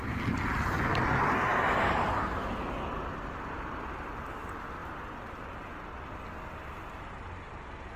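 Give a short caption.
A road vehicle driving past.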